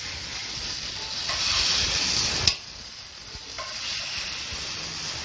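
Hot browned chuck roast pieces sizzling and hissing in a cast-iron Dutch oven as they are dropped in. The sizzle swells, is broken by a single sharp click of metal tongs on the iron a little over two seconds in, then builds again.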